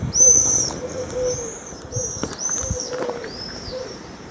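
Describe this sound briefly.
Birds calling.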